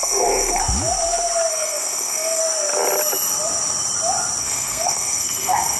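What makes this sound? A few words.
bird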